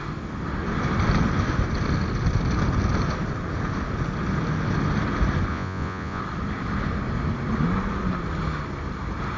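Jet ski running under way across open water, its engine rumbling under the hiss of spray off the hull and wind buffeting the microphone. The engine note rises and falls briefly about seven and a half seconds in.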